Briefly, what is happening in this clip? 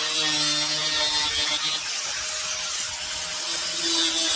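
4-inch angle grinder with a cutting disc spinning up and cutting through a fiberglass-reinforced plastic (FRP) panel: a steady motor whine under a loud, hissing grind, its pitch shifting a few times as the load changes.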